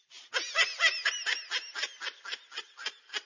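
A person laughing in a long, quick run of high-pitched 'ha' pulses, starting just under half a second in and fading toward the end.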